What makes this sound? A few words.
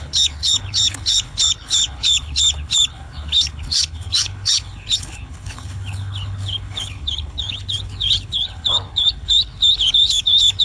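duckling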